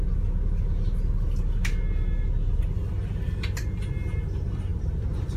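London bus engine rumbling low and steady, heard inside the bus, easing slightly about three seconds in. Two sharp clicks, each followed by a brief faint tone, come about two and four seconds in.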